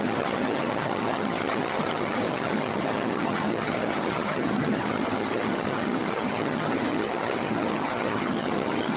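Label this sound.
stream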